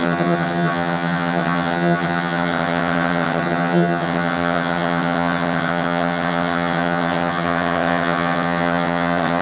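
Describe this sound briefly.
Allis-Chalmers 180 tractor engine running steadily under load, pulling a Hesston 5530 round baler as it picks up hay. It grows louder as the rig comes closer, with a few short knocks.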